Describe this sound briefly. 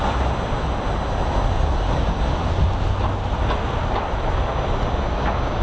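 Steady city street ambience: a constant low rumble of traffic with a hiss of passing vehicles.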